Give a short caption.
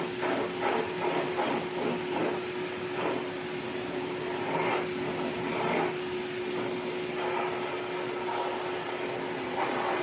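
Heavy-duty K9 high-velocity dog grooming dryer blowing continuously: a steady motor whine under a strong rush of air that swells and dips as the nozzle is moved over the dog's thick coat.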